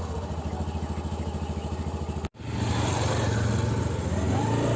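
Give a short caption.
A Honda Activa 6G scooter's small single-cylinder fuel-injected engine starts quietly, with no cranking noise, and idles with a steady rapid beat. After a brief break in the sound, the engine note is louder and rises as the throttle is opened to pull away.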